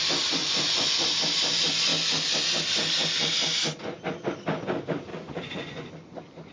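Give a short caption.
Narrow-gauge steam locomotive hissing.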